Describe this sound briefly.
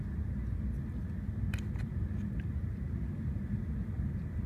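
Steady low rumble of a moving vehicle's cabin, with a faint steady whine, like riding a Shinkansen train.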